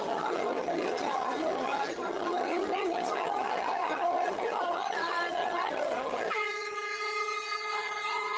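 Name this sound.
vuvuzela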